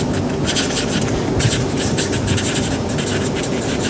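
Felt-tip permanent marker writing on paper: faint, irregular scratchy strokes as the words are written out.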